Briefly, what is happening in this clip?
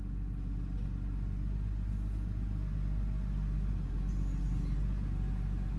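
Caterpillar 930H wheel loader's six-cylinder diesel engine running steadily as the loader moves, heard from inside the cab as a low drone.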